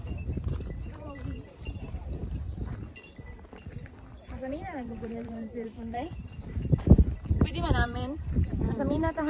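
A low rumble on the phone's microphone during a walk. In the second half comes a woman's voice in long, quavering, up-and-down tones, with a short knock just before its most wavering stretch.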